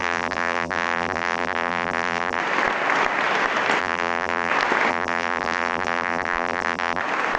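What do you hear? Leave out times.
Audience applauding.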